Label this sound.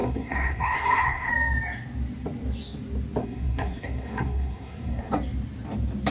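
rooster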